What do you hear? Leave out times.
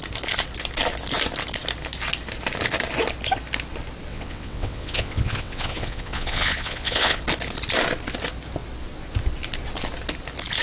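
Foil wrappers of Panini Prism Quick Pitch baseball card packs being torn open and crinkled by hand: a run of irregular crackles.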